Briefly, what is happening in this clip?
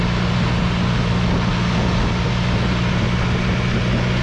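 Motorcycle engine running at a steady cruising speed under a rush of wind noise.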